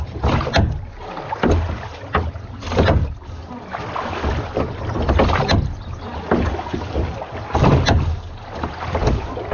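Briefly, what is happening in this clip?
Rowboat oars working in metal ring oarlocks, stroke after stroke.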